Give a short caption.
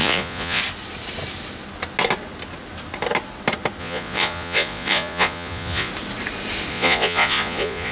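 Small metal parts of a BSR UA15SS record changer clicking and tapping against its metal deck plate as they are handled and fitted by hand and with pliers: a dozen or so sharp, irregular clicks.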